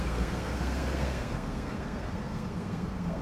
Kinshi, Sumida-ku, Tōkyō-to, Japonia - baseball practice
baseball practice (roland r-07)